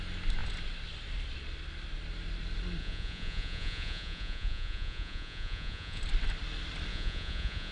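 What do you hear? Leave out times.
Honda Dio scooter's engine running while riding in traffic, its pitch rising and falling a few times with the throttle, under steady wind noise on the microphone.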